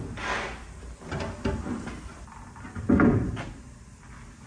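MDF panels of a subwoofer box being handled and fitted together: boards scraping and knocking against each other and on a concrete floor, with a few small clicks and one louder wooden knock a little past three seconds in.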